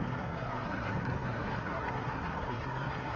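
BMW motorcycle cruising at freeway speed: a steady rush of wind and road noise over a low, even engine hum that holds one pitch throughout.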